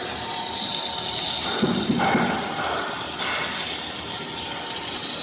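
Corn-puff twist snack extruder running steadily: a continuous mechanical whir and fine rattle with a few steady tones, with a brief louder low rumble about one and a half seconds in.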